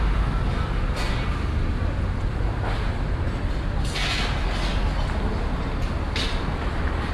四知四村, Hsinchu City - Construction site
Site construction sound, traffic sound, Binaural recordings, Sony PCM D100+ Soundman OKM II